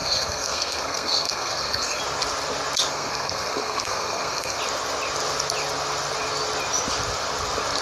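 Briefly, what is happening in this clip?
Close-up eating sounds of a mouthful of rice and fish curry eaten by hand: irregular sharp wet mouth clicks and lip smacks while chewing, over a steady faint hiss.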